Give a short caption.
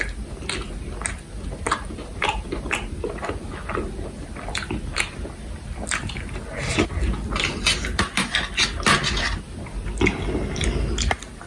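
Close-miked chewing of fried momos and spicy Maggi noodles.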